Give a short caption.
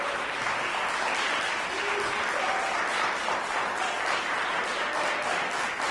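A short near-silent pause after the piece ends.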